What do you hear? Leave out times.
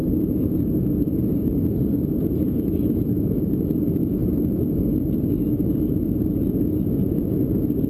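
Steady low rumble of a Boeing 737's jet engines and rushing air, heard inside the passenger cabin during the climb after takeoff.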